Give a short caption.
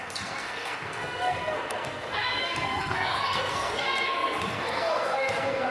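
Basketball game on a hardwood gym court: the ball bouncing and players' shoes on the floor amid continuous voices of players and spectators calling out, all echoing in the large gym.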